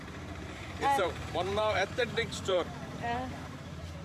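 Voices talking briefly over a steady low rumble of street traffic.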